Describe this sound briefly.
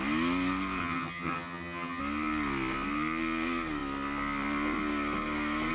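Motorcycle engine running hard as it is ridden, its pitch rising and falling with the throttle and dropping sharply several times when the throttle is cut.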